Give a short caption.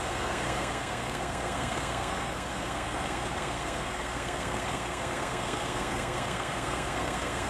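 Fire apparatus engine running steadily at close range, a loud, even mechanical noise with a low hum underneath.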